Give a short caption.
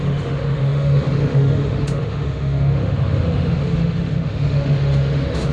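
Steady low background rumble.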